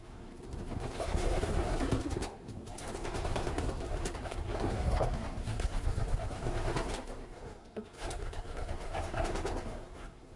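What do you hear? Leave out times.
Racing pigeons cooing continuously in an enclosed loft, many birds overlapping, with a few sharp clicks among the calls.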